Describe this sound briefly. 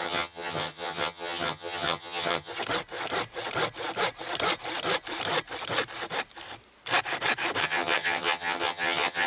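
Folding hand saw cutting through a small dead log in quick, even back-and-forth strokes.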